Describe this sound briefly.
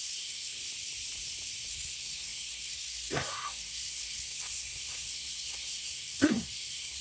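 A steady high-pitched hiss of outdoor background noise.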